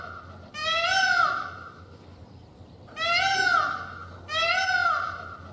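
Indian peafowl (peacock) calling: a string of loud, meow-like calls, each about a second long and rising then falling in pitch, about four of them with short gaps between.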